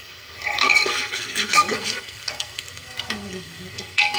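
Metal spoon stirring and scraping sliced onions frying in oil in a pressure cooker, in uneven strokes, the loudest about a second in and again just after four seconds; between the strokes the oil sizzles.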